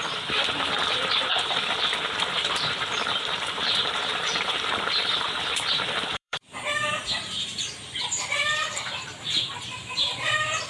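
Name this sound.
chicken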